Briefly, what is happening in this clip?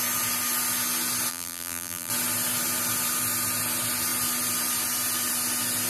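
Small electric motor running at a steady speed, spinning a pool cue shaft while its mushroomed tip edge is trimmed: an even hum with a constant low tone.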